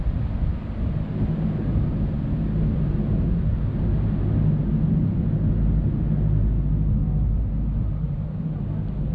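Sightseeing boat's engine running with a steady low drone, with wind noise on the microphone.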